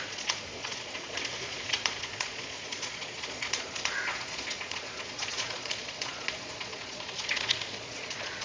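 Bamboo-shoot fritters frying in a little oil on a nonstick tawa: a steady sizzle with many small pops and crackles.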